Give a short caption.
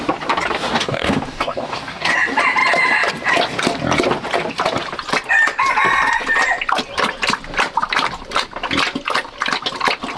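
A pig slurping and chomping wet mash from a feed pan, a dense run of wet smacks and clicks.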